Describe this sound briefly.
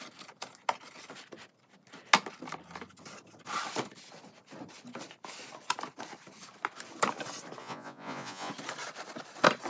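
Cardboard packaging rustling and scraping as a plush toy pony is pulled out of its box.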